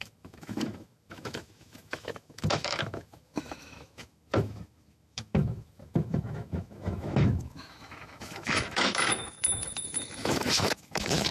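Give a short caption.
Irregular handling noise.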